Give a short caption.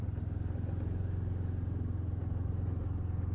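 Motorcycle engine running at a steady speed while riding, heard from on the bike as an even low hum.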